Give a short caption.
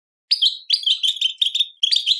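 European goldfinch twittering (batbata).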